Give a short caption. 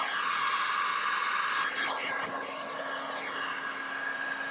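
Handheld electric heat gun running steadily, its fan blowing hot air with a low hum under the rush, as it heats window tint film to shrink it onto a curved rear window. The rush shifts abruptly a few times.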